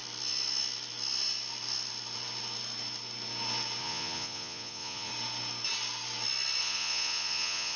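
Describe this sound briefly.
General 350 table saw running and cutting into a plexiglass sheet held down over the blade. A steady motor hum comes first.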